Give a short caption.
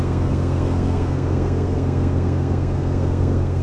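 2006 Ducati Monster 620's air-cooled L-twin engine running at a steady cruise, its pitch holding level with no revving, under a constant rush of wind and road noise.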